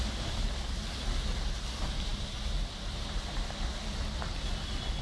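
A vehicle's engine running with a low, steady rumble in low gear as it wades through a flooded street, with water sloshing around the wheels.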